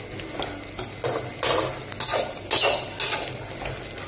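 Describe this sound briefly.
A metal spoon stirring shredded cabbage in salted turmeric water in a metal pot, scraping against the pot in a run of irregular short strokes.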